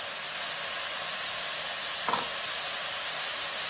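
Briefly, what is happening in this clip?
Chopped onions frying in oil in a nonstick pan, a steady sizzle.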